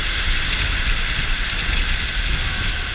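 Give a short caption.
Honda Dio scooter riding at road speed: wind rushing over the GoPro Hero4's microphone as a steady low rumble, with the scooter's running and road noise underneath.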